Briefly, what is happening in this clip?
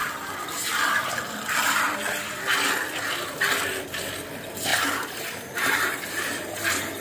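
Milk squirting from a cow's teats into a steel pot during hand milking.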